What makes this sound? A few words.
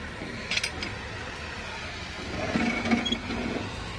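hammer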